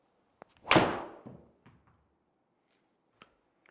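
A golf driver striking a ball off a tee: one loud, sharp crack about a second in, with a short ringing tail in a small room.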